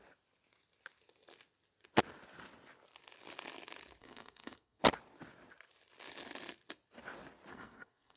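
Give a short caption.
A hand raking, squeezing and crumbling dry gym chalk powder and lumps, giving bouts of soft crunching and rustling.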